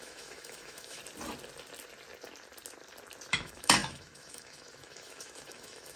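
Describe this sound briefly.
Chickpea patties simmering in gravy in a frying pan, a faint steady bubbling sizzle.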